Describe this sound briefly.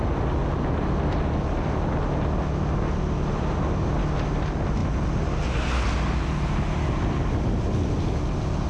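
Motorbike engine running steadily while riding through city streets, with wind noise on the microphone and traffic around.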